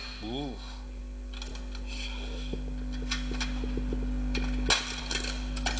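Slide projector running with a steady hum while its slide-change mechanism clicks several times, with one louder clunk about four and a half seconds in, as slides are cycled through.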